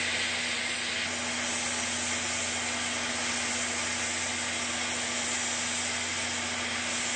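Class D51 steam locomotive standing with steam up: a steady hiss with an even low hum underneath.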